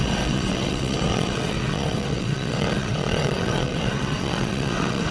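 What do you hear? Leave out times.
Pit bike engines, small single-cylinder motorcycles, running and revving, several at once, their pitches rising and falling across each other.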